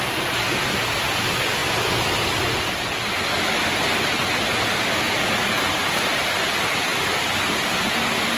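A steady, even hiss with a slight dip about two and a half seconds in.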